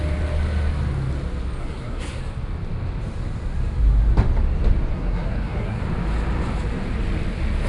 Muzha, Taipei - Bus stop
in front of the Bus stop, Sony PCM D50 + Soundman OKM II
Wenshan District, Taipei City, Taiwan, 30 September 2013, ~15:00